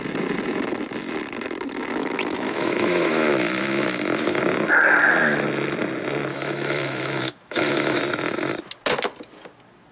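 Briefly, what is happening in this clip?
A child blowing a long, buzzing raspberry into a telephone handset.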